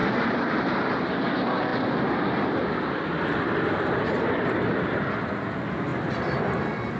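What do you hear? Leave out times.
Roar of a military jet formation, a large bomber with four fighter jets, flying overhead.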